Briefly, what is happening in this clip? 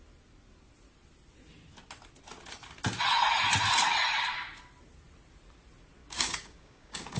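Plastic clicking and rattling of a Desire Driver toy belt as its buckles are pulled off and the driver is handled.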